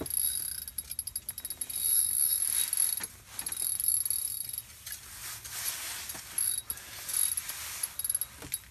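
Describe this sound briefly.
Ice-fishing reel cranked in stretches while a whitefish is brought up through the ice hole, a high mechanical whir with clicks that starts and stops repeatedly.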